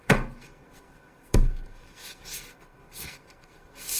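Plastic highlighter marker pens being set down on a paper-covered table: two sharp knocks about a second apart, a few lighter taps, then a short rustle near the end as a pen is moved across the paper.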